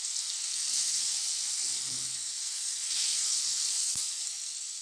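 Paneer cubes sizzling in hot oil in a steel kadai, a steady hiss, with one sharp click about four seconds in.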